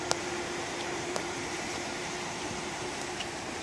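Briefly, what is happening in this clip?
Steady rush of a fast mountain river over rocks.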